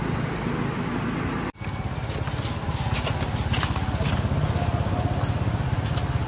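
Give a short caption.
Steady high-pitched drone of forest insects, two held tones over a low rumble.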